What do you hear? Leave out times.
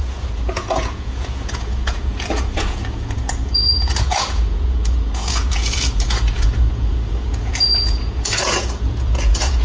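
Irregular clicks and taps of small tools working on an iPhone 11 during a screen replacement.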